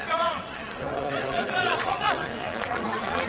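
Several voices shouting and calling out during a football match, overlapping, with no clear words.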